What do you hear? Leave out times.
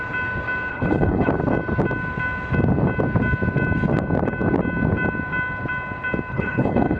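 Freight train cars rolling past: tank cars, a boxcar and a covered hopper, their wheels rumbling and clicking steadily over the rail, with a steady high ringing tone throughout.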